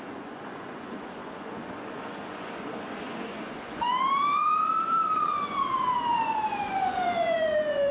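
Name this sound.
siren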